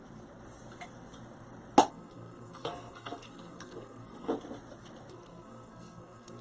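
A sharp click about one and a half seconds in, then a few soft knocks and taps of objects being handled, over a steady background hiss.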